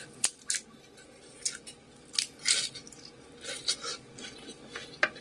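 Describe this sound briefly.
Close-up eating sounds: chewing mouthfuls of fried rice vermicelli and lettuce, with many irregular clicks and taps as fingers pick food off a printed tray.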